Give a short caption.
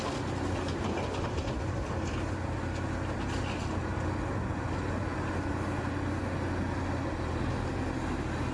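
Caterpillar 6015B hydraulic mining excavator's C27 diesel engine running steadily under load as it digs and swings.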